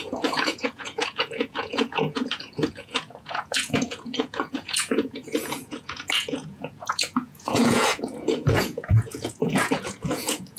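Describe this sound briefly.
Close-miked mukbang eating of saucy pork and rice: wet chewing and lip-smacking, with sharp crunchy bites and mouth clicks throughout.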